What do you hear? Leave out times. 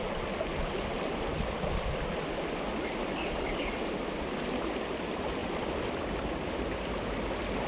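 Shallow river water running and gurgling, a steady rushing noise.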